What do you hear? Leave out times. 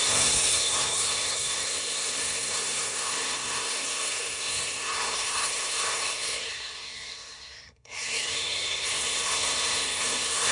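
Handheld cutoff saw cutting a plastic bumper trim panel.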